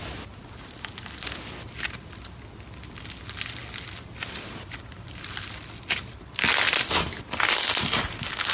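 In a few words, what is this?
slime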